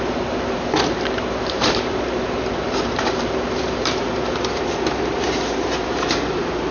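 Kitten's paws scratching and tapping at a paper-pulp egg-tray cat house: scattered scrapes and clicks, the sharpest about a second in.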